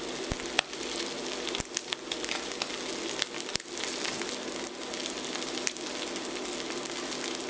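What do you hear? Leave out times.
Dry-aged ribeye steak searing in a hot cast-iron skillet: a steady sizzle with frequent small pops and spits of fat.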